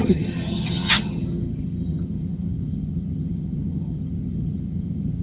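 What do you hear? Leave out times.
A steady low hum.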